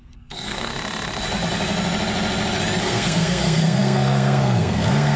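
Cordless impact driver with a drill adapter spinning a 31/64 drill bit through the molded plastic wall of a gas can. The motor whine starts about half a second in, holds steady and dips briefly in pitch near the end.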